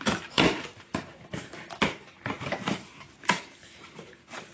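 Plastic packaging crinkling and rustling in irregular bursts as it is handled and pulled out of a box, with a few louder crackles.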